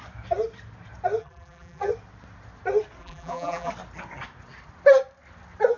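West Highland White Terrier barking in short, sharp, high barks, about eight in a row with a quick flurry in the middle: excited play barking during a bout of zoomies.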